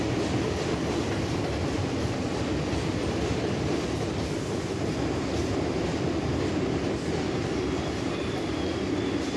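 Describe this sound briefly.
R62A subway train pulling into an elevated station.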